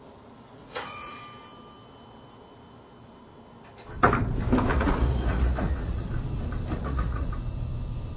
Elevator ding door open close, noisy, 10
Elevator door dings, doors open, close (2010). Sony M10.
ding, elevator, opening